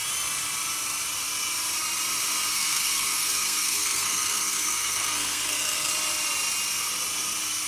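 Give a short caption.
Small toy RC helicopter's electric rotor motors whining high.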